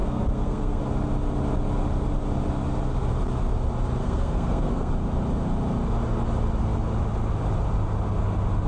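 1964 VW Beetle's air-cooled flat-four engine running on the road, heard from inside the cabin with tyre and road noise. The engine note drops partway through and settles lower.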